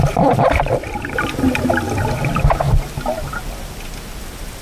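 Underwater sound of a diver finning along: water rushing and bubbling past the camera, loudest in the first second, with two sharp knocks just before three seconds in.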